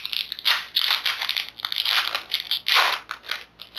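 Foil wrapper of a Pokémon TCG booster pack being torn open and crinkled: a run of rustling tears, loudest at about two-thirds of a second and again at about three seconds in.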